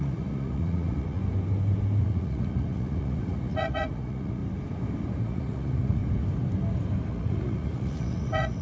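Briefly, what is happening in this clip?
Steady engine and road rumble inside a moving car's cabin.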